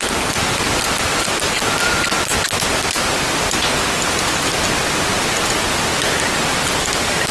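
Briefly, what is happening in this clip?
Lock pick and tension wrench clicking and scraping inside a Brinks padlock's keyway as its pins are picked.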